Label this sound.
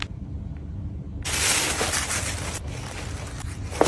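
tissue paper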